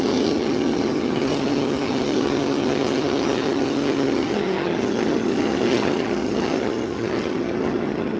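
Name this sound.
motorcycle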